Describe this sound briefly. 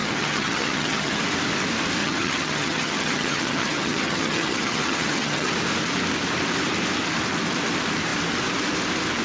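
HO-scale model freight train of Athearn 40-foot ice-bunker reefers rolling steadily along the layout track: a continuous rushing rumble of metal wheels on rails.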